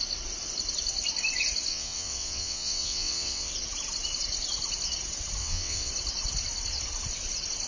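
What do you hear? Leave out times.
A steady chorus of insects, a high, finely pulsing drone, with scattered faint bird chirps.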